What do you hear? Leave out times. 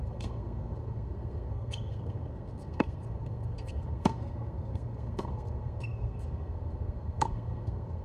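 Tennis rally on an outdoor hard court.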